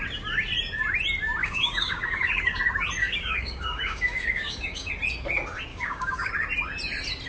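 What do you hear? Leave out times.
Many caged songbirds chirping, trilling and whistling at once, their calls overlapping in a dense, continuous chorus.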